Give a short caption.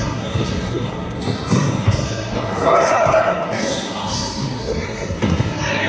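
Basketball game sounds in a large gym: sneakers squeaking on a hardwood floor and a basketball bouncing.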